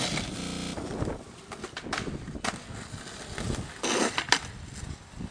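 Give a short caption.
Skateboards rolling on concrete and asphalt, broken by sharp pops and landings of the board and by trucks grinding along a metal bench. The clips cut abruptly from one to the next.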